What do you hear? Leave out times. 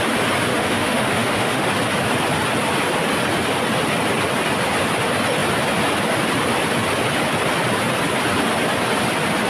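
Steady rush of a fast-flowing, muddy river pouring over a rocky waterfall.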